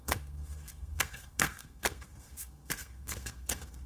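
A deck of tarot cards being shuffled by hand, a soft run of short card snaps and flicks coming about two or three times a second at an uneven pace.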